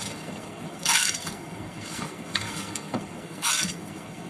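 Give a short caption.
Spatula stirring and scraping whole spices dry-roasting in a pan.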